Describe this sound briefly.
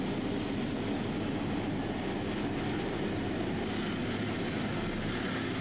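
SANY heavy road-building machine's diesel engine running under load with a steady rumble.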